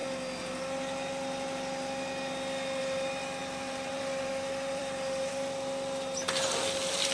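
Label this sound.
backhoe loader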